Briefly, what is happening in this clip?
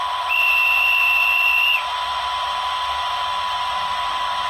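Sound decoder of a model DB class 143 electric locomotive playing its departure sequence.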